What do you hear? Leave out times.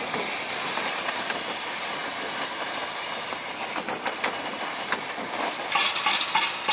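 Brass pressure lantern hissing as it burns.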